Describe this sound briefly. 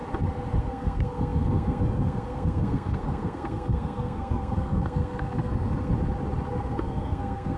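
Wind buffeting the microphone in uneven gusts over a steady two-note hum of airport machinery or distant jet engines.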